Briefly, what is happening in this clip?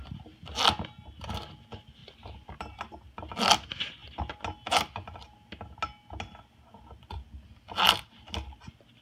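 Moluccan cockatoo's bill biting, crunching and scraping raw squash in a stainless steel bowl: irregular sharp clicks and crunches.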